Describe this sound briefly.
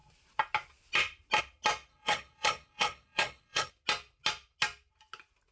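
Hammer striking a steel drift against a stuck needle roller bearing in a Spicer 4360 transaxle case to tap it out: a few light taps.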